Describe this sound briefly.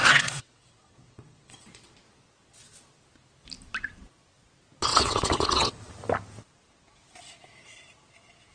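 Ring-pull lid being peeled off a metal tin can: light taps and clicks on the can.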